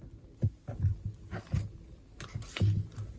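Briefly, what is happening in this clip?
Foam Crocs Hiker Xscape clogs stepping and shuffling on a wooden floor: a series of soft, uneven thuds with light scuffs and rustles.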